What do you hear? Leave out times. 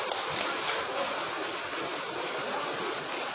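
Steady rushing ambient noise of a sports hall, with indistinct voices of spectators and players and a few faint sharp ticks.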